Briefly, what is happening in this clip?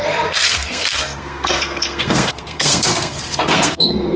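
Baking paper crinkling and rustling as it is pressed into a metal baking tin, with short clatters of kitchen handling.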